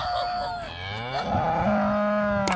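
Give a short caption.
Cattle mooing: two long, wavering calls.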